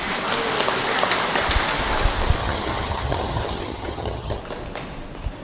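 Audience applauding, a dense patter of many hands clapping that thins and dies away over the last two seconds or so.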